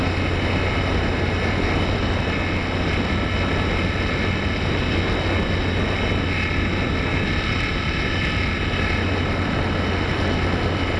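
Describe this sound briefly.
Slow Stick RC plane's electric motor and propeller running steadily at full throttle in a climb, heard through the onboard camera's microphone as a constant high whine over rushing wind noise.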